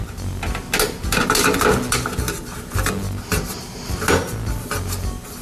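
A nut being fastened by hand to secure a metal reflector and plastic grill on a bathroom vent-fan-heater: scattered small metallic clicks and taps, with one sharper click about two-thirds through.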